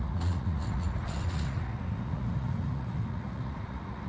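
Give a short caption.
A tram rolling past with a heavy rumble, a steady whine and a run of sharp clicks from the track.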